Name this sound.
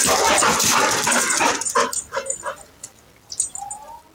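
dog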